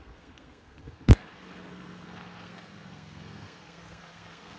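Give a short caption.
Creek water running and gurgling.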